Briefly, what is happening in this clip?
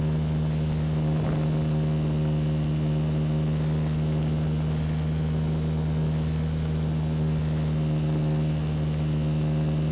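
RC SuperCub model plane's motor and propeller running steadily in flight, picked up by the camera on the airframe.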